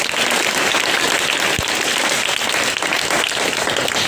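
Audience of students clapping, a steady round of applause with many overlapping hand claps.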